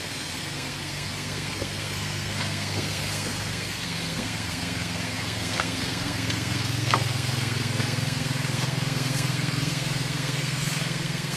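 Asian bull elephant giving a long, low rumbling call that swells louder in the middle and eases off near the end; it is the elephant's call for its keeper.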